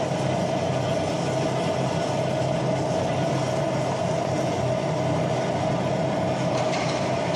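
Gas torch flame running steadily as it melts silver in the crucible of a centrifugal casting machine, with a couple of faint ticks near the end.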